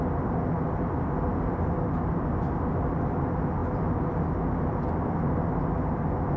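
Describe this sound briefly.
Steady cabin drone of an Airbus A321-211 in flight: its CFM56 turbofan engines and the airflow over the fuselage, heard inside the cabin at a window seat over the wing. It runs at an even level, with a faint steady hum underneath.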